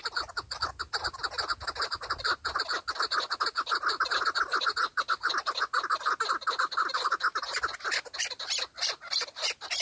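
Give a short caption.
Chukar partridges calling.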